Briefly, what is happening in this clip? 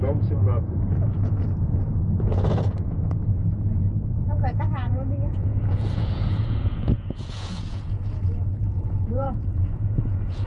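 City bus engine heard from inside the passenger cabin.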